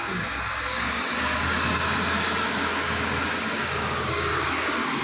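Diesel engine of a heavy construction machine running steadily, a constant drone heard from inside its cab.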